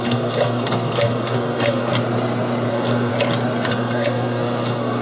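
Industrial sewing machine stitching slowly through thick nylon webbing: a series of irregular sharp clicks from the needle and feed, loudest in the first two seconds, over a steady motor hum.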